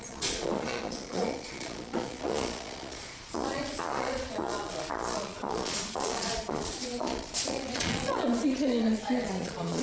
Gesundheitszentrum Bergmannstr. - warteraum / waiting room
03.03.2009 11:00 wartezimmer beim kinderarzt / pediatrist waiting room
Berlin, Deutschland, 3 March 2009